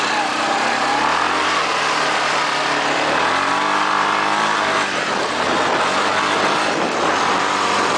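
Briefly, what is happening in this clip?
Engine of an off-road motor vehicle running hard on a dirt track. It revs up in steps and drops back several times, as if shifting through the gears, over a constant rushing noise.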